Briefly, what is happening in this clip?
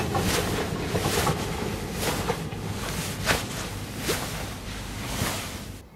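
A passing train's noise.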